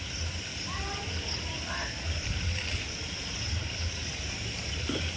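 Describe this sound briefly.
Steady chorus of frogs and insects calling around wet paddy fields after rain.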